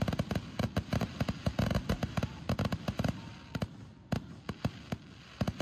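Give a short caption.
Aerial fireworks finale.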